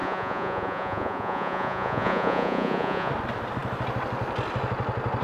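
Single-cylinder four-stroke dirt bike engines idling. About halfway through, a rapid, even low chugging beat comes in and holds steady.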